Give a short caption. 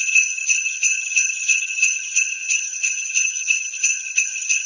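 Sleigh bells jingling in a steady, even rhythm, ringing bright and high with no other instruments under them.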